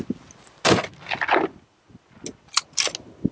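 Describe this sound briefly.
Scattered soft clicks and brief rustles close to the microphone, like handling noise.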